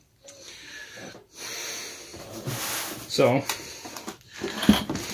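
Plastic wrapping and paper rustling as they are handled inside a cardboard box, in several short bursts with a few light knocks.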